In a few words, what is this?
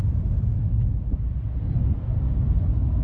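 background noise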